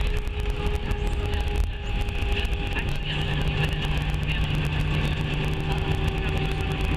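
Airbus A320 landing rollout heard from inside the cabin: a loud, steady rumble of the aircraft rolling down the runway and decelerating, with a steady whine over it and a lower hum that sets in about three seconds in.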